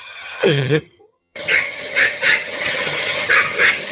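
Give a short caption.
A dog making wavering, whining vocal sounds in two bouts.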